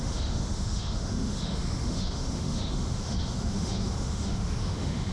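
High, buzzy animal calls repeat about every half second from the trees, over a steady low rumble.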